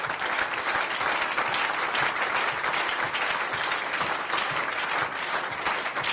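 Large audience applauding, a dense steady clapping that holds throughout.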